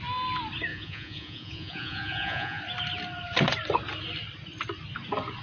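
A fishing longline being handled in a wooden canoe: a few soft clicks and one sharp knock a little past halfway through. Faint bird chirps sound in the background.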